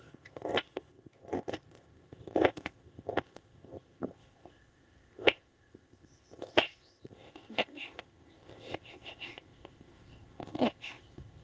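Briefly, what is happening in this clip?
Irregular sharp clicks and knocks of kitchen work.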